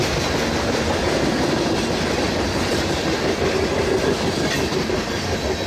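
Tail end of a CSX manifest freight train passing close by: the steady rolling noise of freight cars' steel wheels on the rail.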